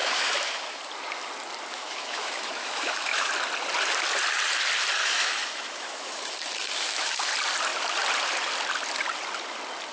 Soundscapes > Nature
Waves Lapping On The Shore
Waves lapping at the edge of the sea. Recorded on a phone.